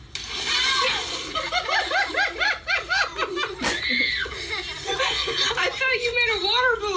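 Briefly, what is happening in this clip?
Laughter.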